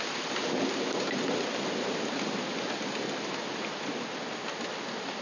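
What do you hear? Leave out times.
Steady rain falling during a thunderstorm.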